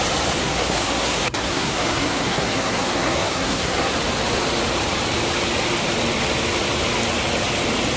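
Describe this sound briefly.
Small mountain stream cascading over mossy rocks: a steady, loud rush of water.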